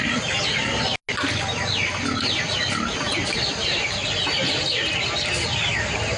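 Birds chirping repeatedly in short, falling calls over quiet rural background sound, with a brief dropout about half a second in.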